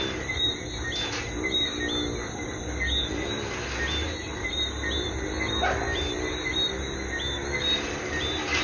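Night-time chorus of crickets and other insects: a steady high trill with short chirps repeating about twice a second.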